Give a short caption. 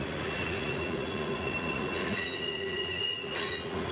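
Slow-moving freight trains rolling over steel bridges: a steady rumble of wheels on rail, with high squealing tones from the steel wheels coming and going throughout.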